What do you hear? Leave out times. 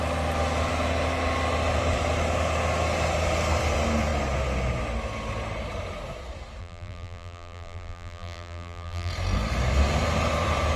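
Kubota tractor's diesel engine running steadily under load, driving a rotary tiller with a ridger.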